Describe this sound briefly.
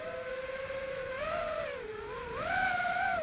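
Brushless motors of a 5-inch FPV racing quadcopter (2205-size, 2300kv, on a 4S battery) whining in flight, the pitch swooping up and down as the throttle is punched and eased through tight turns. Recorded on the onboard camera, with wind noise underneath.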